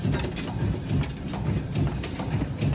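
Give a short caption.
High-speed fastener-making machine running at production speed: a continuous, rapid metallic clatter of many quick knocks over a pulsing low rumble.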